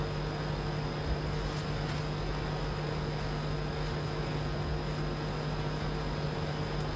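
Steady background hum and hiss with a constant low drone and a faint high whine, unchanging throughout.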